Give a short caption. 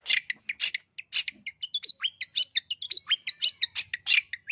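Long-tailed shrike (cendet) singing: a fast run of short, sharp, high chirps and chattering notes.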